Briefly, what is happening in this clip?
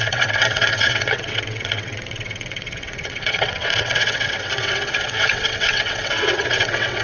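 Steady rolling noise of a bicycle being ridden on a paved street, tyres and drivetrain.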